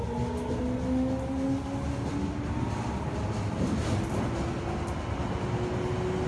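Toei 5300 series subway train's Mitsubishi GTO-VVVF inverter whining and rising slowly in pitch as the train accelerates, with a step in the tone about two and a half seconds in, over the steady rumble of the wheels on the rails.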